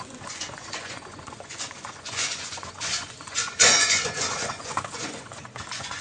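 A flock of domestic pigeons pecking grain off a hard floor: a busy patter of small taps and clicks, with a louder, noisier burst about four seconds in.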